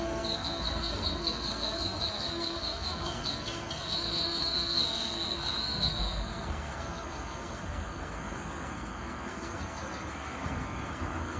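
A small bird gives a fast run of short high chips, then a brief dense high trill about four seconds in, with a few fainter runs of chips later, over a steady low rumble.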